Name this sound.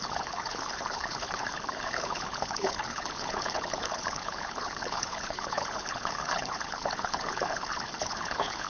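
trickling water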